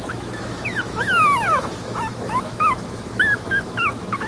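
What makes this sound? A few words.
puppy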